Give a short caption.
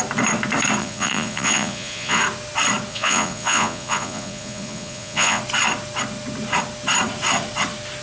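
Metal lathe chuck and spindle turned slowly by hand.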